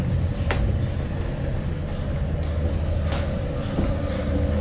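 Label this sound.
engine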